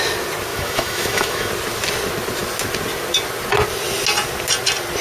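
Scattered small metallic clicks and taps as a hex key is fitted into and turned on socket-head screws in an aluminium gantry side plate, with one sharper knock a little before the end.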